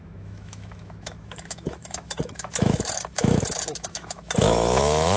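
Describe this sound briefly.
Tanaka ECS-3309 two-stroke top-handle chainsaw: a few quiet clicks and knocks.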